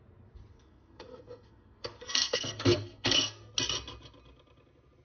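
Dishes and cutlery clattering and scraping, three or four loud, sharp bursts about two seconds in that die away a couple of seconds later.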